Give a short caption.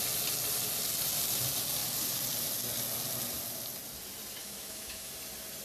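Shell-on garlic shrimp frying on a hot stovetop griddle.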